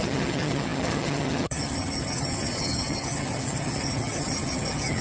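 Steady rushing noise with a low hum that cuts off abruptly about one and a half seconds in, giving way to a steady high-pitched drone of night insects such as crickets, with a fast regular pulsing chirp and a couple of brief higher calls.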